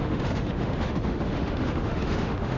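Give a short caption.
Steady wind noise buffeting the microphone of a Yamaha Ténéré 700 motorcycle ridden at highway speed, heaviest in the low end and unchanging in level.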